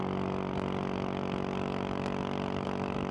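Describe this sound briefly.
2021 Husqvarna 701 supermoto's single-cylinder engine running at a steady highway cruise through its Wings aftermarket exhaust, with wind rush.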